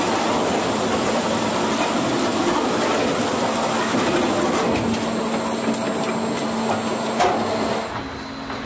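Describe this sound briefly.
Wood-processing machinery running steadily: a loud mechanical clatter and rumble with a steady hum and scattered knocks of timber.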